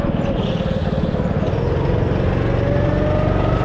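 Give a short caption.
Go-kart engine running at speed, heard close up from the kart itself, with a steady rush of noise.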